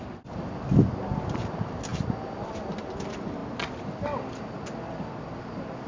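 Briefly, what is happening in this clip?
Indistinct voices of several people talking in the background outdoors, too unclear for words.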